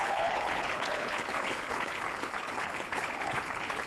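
Audience applauding, a dense patter of hand claps that slowly fades.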